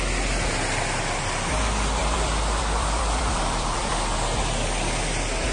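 Steady rushing and splashing of a garden fountain's water jet, with a low rumble that comes and goes several times.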